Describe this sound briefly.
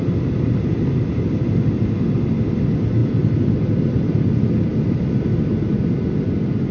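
Cabin noise inside a Boeing 737-800 on its landing approach: the steady rumble of its CFM56 engines and rushing air.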